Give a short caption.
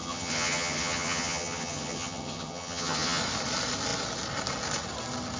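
Meat sizzling on a tabletop gas yakiniku grill, with dripping fat flaring up in the burner flames. The hiss swells and fades several times.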